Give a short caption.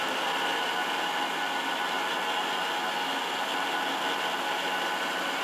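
Electric mixer-grinder (mixie) running steadily with its juice jar full of fresh coconut flesh, grinding it into coconut milk.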